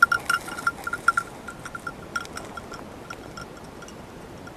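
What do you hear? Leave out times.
Small metal bell on a hunting dog's collar tinkling in irregular clusters as the dog moves.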